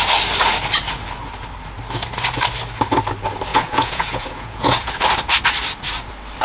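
Fabric scissors making several separate sharp snips as the seam allowance is trimmed close to the corners of a sewn fabric piece, to cut down bulk before turning it right side out.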